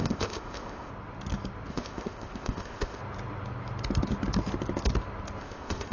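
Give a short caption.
Typing on a computer keyboard: key clicks in short irregular bursts with brief pauses between them, as short terminal commands are typed and entered.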